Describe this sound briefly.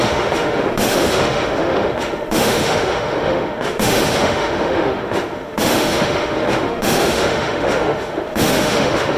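Aerial fireworks going off shot after shot.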